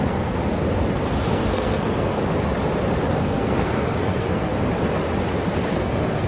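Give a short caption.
Steady rush of ocean surf on a beach.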